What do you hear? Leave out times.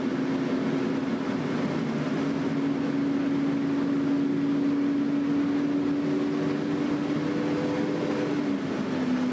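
Volvo B10BLE bus's diesel engine heard from inside the cabin.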